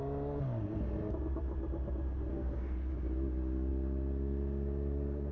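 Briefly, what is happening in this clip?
Kawasaki Z1000's inline-four engine on a loud exhaust, pulling away under acceleration: the pitch dips briefly.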